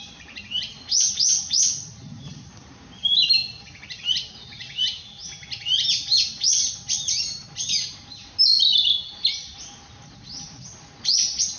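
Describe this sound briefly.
Male Narcissus Flycatcher singing.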